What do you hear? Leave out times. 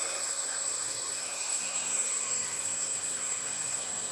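Angle grinder with a dust shroud raking mortar out of the joints between concrete blocks: a steady high whine whose pitch dips and recovers as the disc bites into the joint. A dust extractor runs with it, drawing through the shroud's hose.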